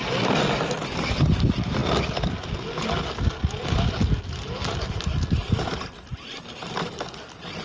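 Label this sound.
toy motorbike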